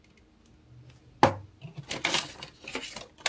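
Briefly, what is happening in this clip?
Irregular dry rustling and crinkling, coming in short bursts.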